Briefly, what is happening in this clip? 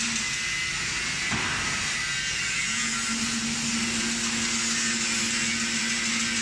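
Automatic chain-link fence weaving machine running, a steady mechanical hiss throughout.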